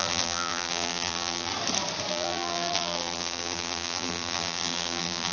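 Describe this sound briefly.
Potato slices sizzling as they roast in oil in a pan, with a spatula scraping and tapping against the pan now and then as they are turned.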